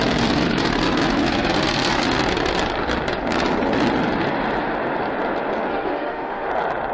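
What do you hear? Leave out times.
Starship SN9 prototype rocket exploding as it crash-lands.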